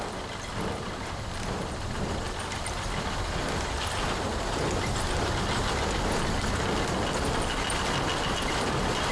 ratingen, cromforder allee, cromford museum
water frame - mehrteilige webanlage, sukzessive ein und ausgeschaltet - im industrie museum cromford - im hintergrund der zentrale wasserantrieb
soundmap nrw
topographic field recordings and social ambiences